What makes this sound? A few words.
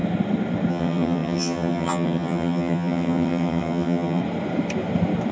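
background noise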